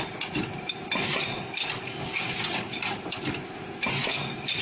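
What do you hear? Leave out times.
Automatic coffee capsule production machine running: a steady motor hum under a rapid, irregular clatter of clicks and knocks from its pneumatic arms and capsule-handling stations, with recurring bursts of hiss.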